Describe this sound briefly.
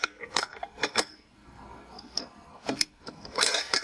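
Metal clinks and clicks of the stainless-steel fittings on a Soxhlet extraction column as the condenser is fitted and tightened onto it with its seals.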